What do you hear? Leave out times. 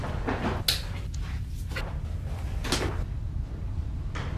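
A run of irregular knocks, bumps and rustles.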